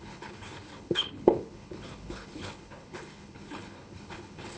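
Felt-tip marker squeaking and scratching on a whiteboard as a word is written, in short strokes with a couple of louder ones about one and a half seconds in.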